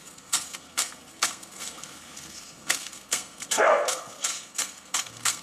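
Sharp, regular clicks of a sickle cutting leafy twigs from a branch, about two strokes a second, with one short, louder sound about three and a half seconds in.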